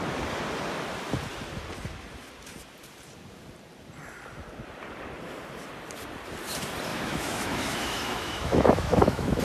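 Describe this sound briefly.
Surf washing onto a sandy beach, with wind on the microphone.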